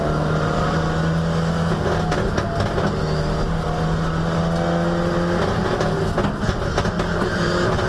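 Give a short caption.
Ford Sierra Cosworth rally car's turbocharged four-cylinder engine at racing speed, its revs climbing and dropping again and again through the gears.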